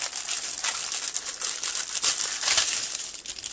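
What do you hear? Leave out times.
Small plastic bags of diamond painting drills being handled, crinkling and rustling in quick, irregular crackles.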